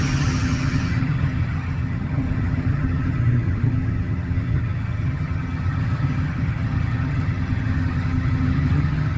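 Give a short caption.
Mercedes-Benz OM936LA six-cylinder diesel of a city bus, through its Voith DIWA.6 automatic gearbox, running under load as the bus climbs, heard from inside the passenger cabin.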